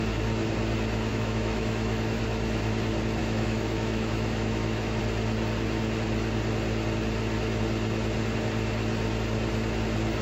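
Steady hum over a low, even hiss, unchanging throughout, with no distinct knife or scraping strokes standing out.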